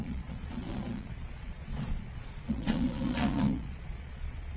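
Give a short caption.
Glass reptile tank being handled.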